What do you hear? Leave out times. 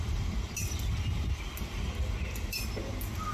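Outdoor background.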